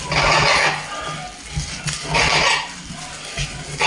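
Kitchen knife slicing through raw chicken breast and scraping on a glass chopping board, three strokes roughly two seconds apart.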